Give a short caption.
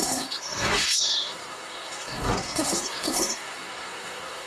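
Outdoor ambience with birds chirping in short repeated calls, and two sharp swishes.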